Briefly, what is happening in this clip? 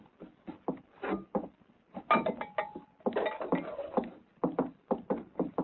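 Kitchen clatter: a steady run of short knocks and clicks from dishes and utensils being handled.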